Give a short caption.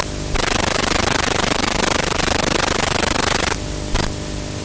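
Steady hiss of blank analogue videotape.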